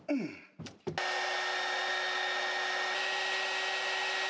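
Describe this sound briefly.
A few light knocks and clicks.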